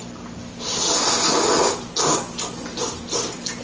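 A man slurping up a mouthful of ramen noodles: one long, noisy suck about a second in, then a second short sharp slurp, followed by a few small wet chewing smacks.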